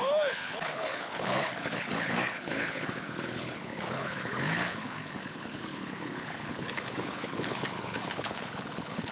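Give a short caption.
A GasGas trial motorcycle's engine revving up and down in repeated blips of throttle as the bike is ridden over rocks, its pitch rising and falling again and again.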